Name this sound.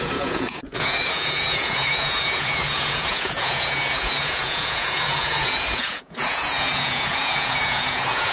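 bandsaw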